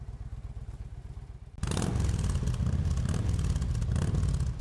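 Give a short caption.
Motorcycle engine running and revving, the revs rising and falling several times.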